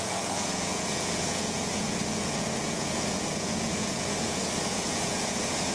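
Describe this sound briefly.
Small two-stroke ECHO chainsaws running steadily, several engines overlapping in a continuous drone.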